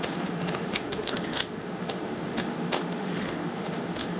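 Irregular light clicks and taps close to the microphone, several a second, over a faint steady hum.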